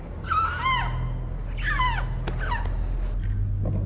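An animal's short, high, squeaky calls, three times, each rising and falling in pitch, over a low steady hum.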